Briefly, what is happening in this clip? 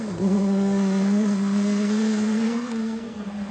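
Rally car engines at high revs, one car after another, rising and falling as they shift through the gears.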